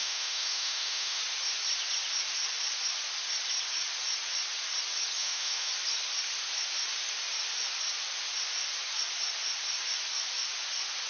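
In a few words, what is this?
insects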